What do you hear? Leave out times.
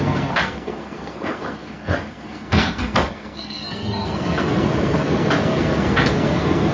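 Indesit IDC8T3 condenser tumble dryer running, its drum turning with a steady low hum while the load knocks and clicks inside.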